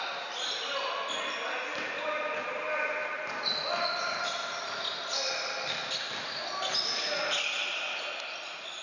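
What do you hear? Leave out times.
Basketball game sounds in a large hall with reverberation.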